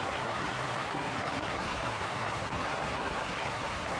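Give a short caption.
Steady rain falling on stone and grass: an even, continuous patter and hiss.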